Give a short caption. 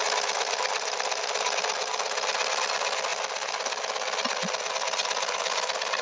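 Motorcycle engine idling steadily with a fast, even mechanical clatter, held at idle while its intake vacuum draws brake fluid through a hose to bleed the brakes.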